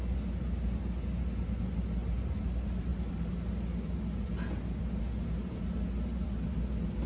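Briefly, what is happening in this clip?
Inside a CTA 5000-series rapid transit car running on the rails: a steady low rumble, with a few sharp clicks spread through it.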